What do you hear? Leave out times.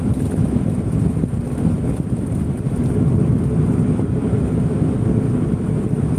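Car interior noise while driving: steady engine and road rumble, mostly low in pitch and even in level.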